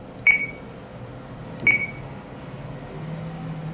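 RadioLink RC8X transmitter giving two short, high key-confirmation beeps, about a second and a half apart, as its touchscreen is tapped to open a menu.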